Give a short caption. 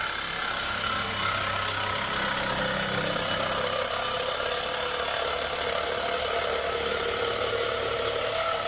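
Cordless reciprocating saw cutting through a rusted steel exhaust pipe, running steadily and loud.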